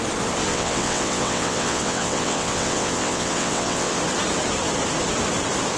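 Heavy rain falling steadily, a dense even rush of water with no letup.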